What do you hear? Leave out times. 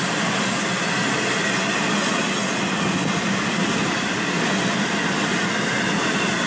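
Florida East Coast freight train cars rolling steadily past a grade crossing: a continuous rumble of steel wheels on rail.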